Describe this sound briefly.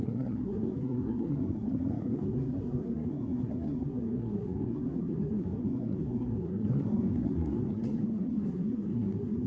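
Cabin noise of an Airbus A330-200 climbing out just after takeoff: its General Electric CF6 turbofans and the airflow past the fuselage make a steady low rumble.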